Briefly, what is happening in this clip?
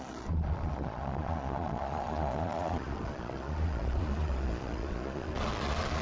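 Toronto subway trains running and passing, heard in several short recordings cut one after another.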